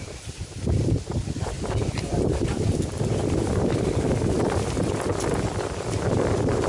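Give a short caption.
Wind buffeting the phone's microphone in uneven gusts, a low rumbling rush that is strongest through the first two-thirds and eases off later.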